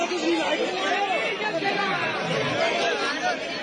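Many men's voices talking over one another in a jostling crowd, a continuous babble with no single voice standing out.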